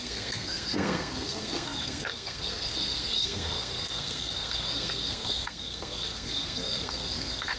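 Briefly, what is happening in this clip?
Insects chirping in a steady, high-pitched train of rapid, even pulses, with a few light clicks of chopsticks against wooden plates.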